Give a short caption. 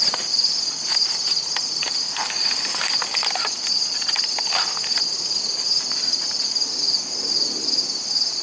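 Steady, evenly pulsing chorus of insects in woodland.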